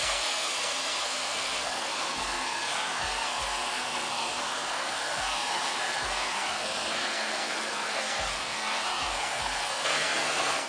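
TYMO Airhype hair dryer with its diffuser attachment running steadily, a strong even rush of blown air, switched off near the end.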